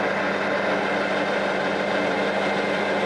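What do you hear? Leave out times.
Metal lathe running steadily, its motor and gearing giving a constant hum.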